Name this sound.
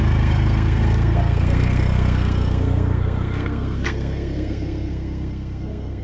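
motorbike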